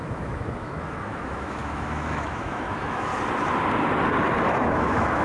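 Distant engine drone that swells to its loudest about four and a half seconds in, then eases off a little.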